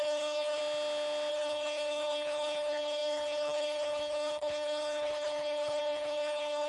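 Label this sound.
commentator voice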